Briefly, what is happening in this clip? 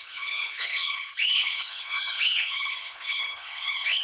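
Conures squawking and chattering without a break.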